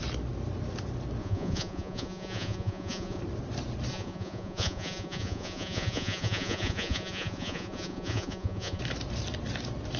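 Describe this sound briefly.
Gloved hands squishing and pressing soft cookie dough into balls on parchment paper: faint, irregular sticky clicks and crinkling of the gloves and paper.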